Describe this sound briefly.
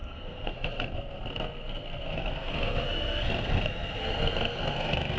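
Radio-controlled car's motor whining in pitches that rise and fall as it speeds up and slows, over a steady rumble of its tyres on pavement.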